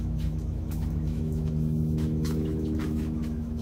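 A steady low hum with several steady tones, with a few faint scattered clicks over it.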